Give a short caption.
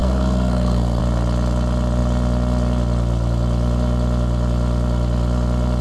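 Cold start of a BMW M340i's turbocharged 3.0-litre inline-six, heard at the exhaust tips.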